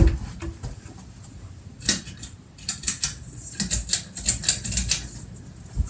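Ceiling fan running with a low steady hum while its pull chain is worked: a quick, irregular run of sharp clicks and rattles from the chain and switch, from about one and a half seconds in to just past five. A dull thump sounds just after the start.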